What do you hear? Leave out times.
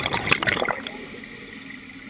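Scuba diver breathing through a regulator underwater.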